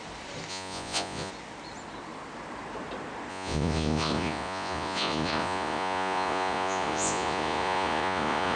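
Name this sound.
vehicle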